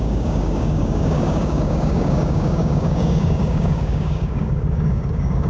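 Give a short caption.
Airboat running at speed: the steady drone of its engine and caged air propeller, with water rushing under the hull.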